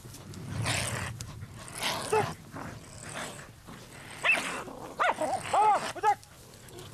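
Hunting dogs barking and yelping in a quick string of short calls about halfway through, with a few more near the end, as they bay at a wounded honey badger.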